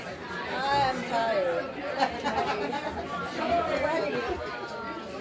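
Chatter of many people talking at once in a crowded room, overlapping voices with no single clear speaker.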